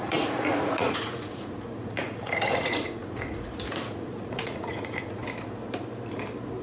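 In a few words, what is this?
kitchen utensils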